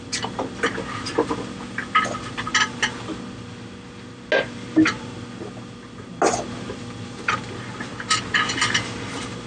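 Scattered small clicks and taps at an irregular pace, the two loudest about four and a half and six and a half seconds in, over a faint steady hum.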